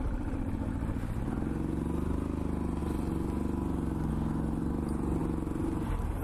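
Motorcycle engine running as the bike rolls slowly onto paving. About a second in it settles into a steady idle. A burst of rushing noise joins near the end.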